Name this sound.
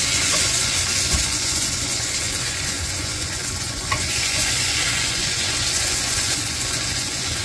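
frying food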